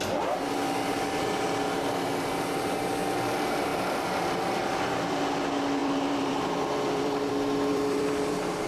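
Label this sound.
milling machine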